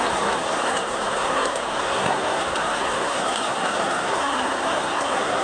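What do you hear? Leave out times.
Steady rain falling on bare muddy dirt and shallow puddles, an even hiss of rain with scattered individual drops splashing.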